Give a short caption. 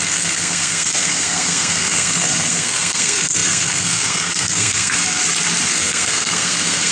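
Potato garlic rings deep-frying in hot oil: a steady sizzle with scattered small pops and crackles, and a few sharper pops.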